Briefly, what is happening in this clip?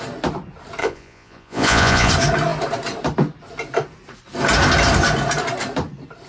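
Pull-starting the Ski-Doo Formula MX's Rotax two-cylinder two-stroke engine.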